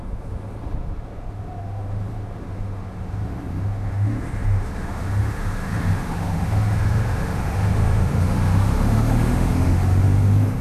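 Tuk-tuk engine running on the move, getting louder and rising a little in pitch over the second half as it picks up speed.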